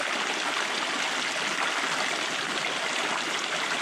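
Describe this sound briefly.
Small mountain creek running steadily over rocks and spilling into a pool.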